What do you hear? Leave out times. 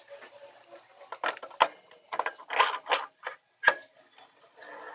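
Metal parts clicking, knocking and scraping as a GY6 125 scooter's rear clutch and driven pulley assembly is handled and slid onto its shaft.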